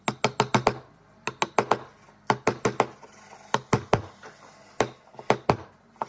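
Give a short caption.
Hand tools working wood.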